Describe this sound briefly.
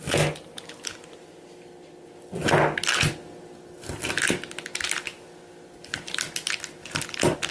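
Stainless steel bench scraper chopping down through a slab of homemade candy-corn Butterfinger candy, each cut ending in a sharp knock against the countertop, with parchment paper crinkling between cuts. About eight knocks, spaced irregularly.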